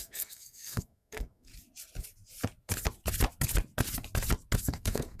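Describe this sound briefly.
A deck of oracle cards being shuffled by hand: runs of rapid papery clicks as the cards slap and slide against each other, broken by several short pauses.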